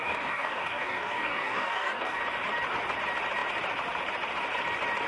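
Teleprinter clattering steadily as it types out a news-agency cable, a continuous mechanical rattle with a faint steady whine beneath it.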